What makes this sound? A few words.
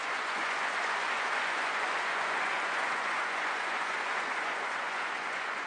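applause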